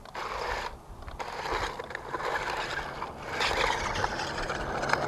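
Small battery-powered remote-control toy tank driving over gravel and dirt, its plastic tracks scraping and crunching on the grit. It runs in short stop-start spurts at first, then keeps going and gets a little louder.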